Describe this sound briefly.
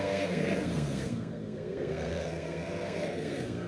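Several racing automatic scooters with tuned 130cc engines at high revs, their overlapping engine notes sweeping up and down in pitch as the riders accelerate and come past.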